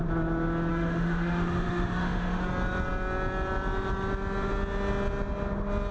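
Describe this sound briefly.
Honda B20B four-cylinder engine heard from inside the cabin, pulling under load on a track straight.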